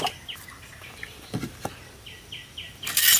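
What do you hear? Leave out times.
Hand work on wood.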